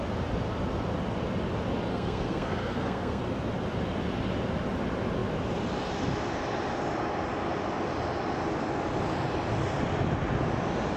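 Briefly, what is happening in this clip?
Jet airliner engines running steadily: an even rush of noise with a faint high whine on top.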